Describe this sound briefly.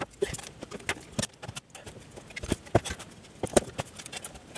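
Hands working on a bench power supply's metal chassis and circuit board: irregular sharp clicks, taps and metallic clinks of parts, screws and tools being handled and fitted.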